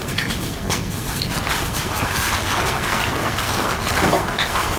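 Low background hiss with a few faint light taps of small wooden inlay strips being pressed into place by hand.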